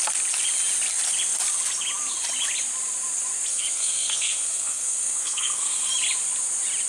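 Outdoor ambience: a steady high-pitched drone of insects, with birds giving short chirps throughout. A few sharp clicks come near the start and again near the end.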